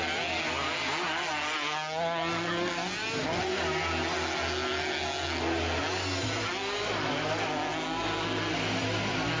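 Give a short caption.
Underbone racing motorcycles running on a dirt track, their engines revving up and falling off again and again as the bikes ride through a corner and pass by.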